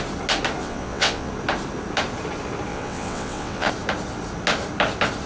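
Chalk writing on a blackboard: a dozen or so short, sharp taps at uneven spacing as the chalk strikes and lifts off the board, with a pause of about a second and a half midway.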